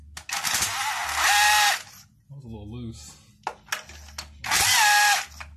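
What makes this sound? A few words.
power tool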